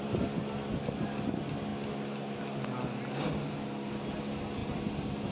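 An engine running steadily, a low hum with a constant pitch, over general yard noise.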